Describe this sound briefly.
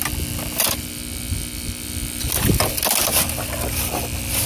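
Small submersible pump in a plastic bucket humming steadily.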